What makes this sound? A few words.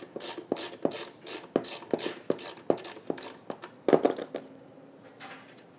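ratchet wrench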